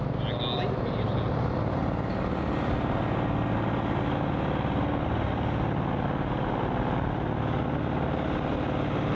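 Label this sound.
engine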